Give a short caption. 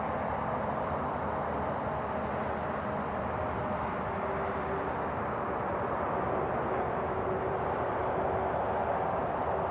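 Distant diesel freight train approaching slowly: a steady, even rumble of the locomotive and its wagons heard from far off.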